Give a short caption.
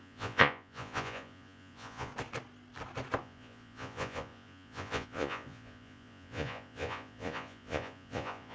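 Kitchen knife chopping rape greens on a wooden cutting board.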